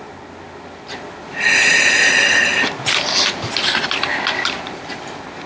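A page of a picture book being turned: a brief rush of paper sliding, then the page crackling and clicking as it settles.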